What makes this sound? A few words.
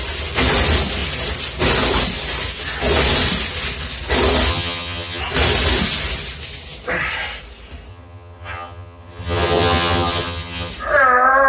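weight chains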